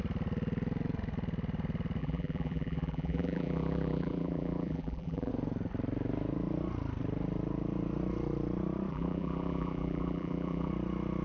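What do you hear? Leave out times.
Honda 4RT trials bike's four-stroke single-cylinder engine running at low revs while being ridden.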